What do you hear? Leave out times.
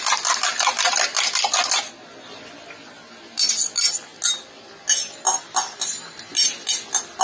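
A metal spoon beating egg in a stainless steel mug.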